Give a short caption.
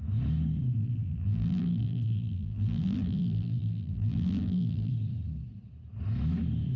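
7.3-litre PowerStroke V8 turbodiesel in a Ford E-350 van, with a Holset HX50 turbo and dual 5-inch exhaust, revved in a string of quick blips.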